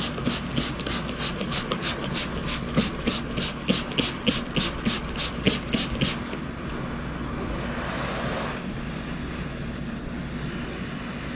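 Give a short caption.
Hand trigger sprayer misting stain remover onto carpet.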